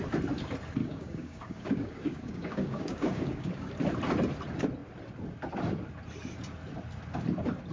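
Wind buffeting the microphone and water lapping against the boat's hull, an uneven rumble with a few short sharp clicks scattered through it.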